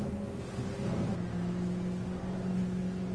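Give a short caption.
Yamaha F100 four-stroke outboard running steadily at high speed, heard from on board, with a few sharp thumps from the hull hitting the chop.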